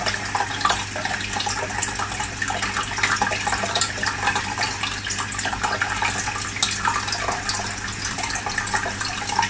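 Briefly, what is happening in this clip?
Aquarium water circulating and bubbling: a faint, steady trickle of water with many small crackles and drips, over a low steady hum.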